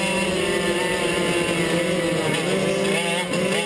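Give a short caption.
Two-stroke racing kart engines running hard, the onboard engine's pitch rising and falling through the corners.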